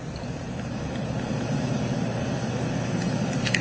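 Steady low outdoor rumble, like distant traffic, with no tune or voice in it, slowly growing louder; a couple of faint clicks near the end.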